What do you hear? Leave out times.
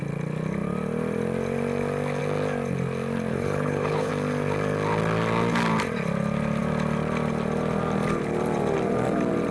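A 50cc pit bike engine being ridden hard on a dirt track, its pitch rising and falling with throttle and shifting.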